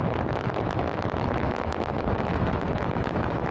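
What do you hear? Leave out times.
Large fireworks display: many shells bursting in quick succession, sharp bangs and crackling over a constant rumble.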